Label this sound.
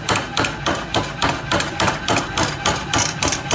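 power hammer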